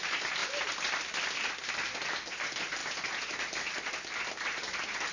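Audience applauding: steady, dense clapping from a full house.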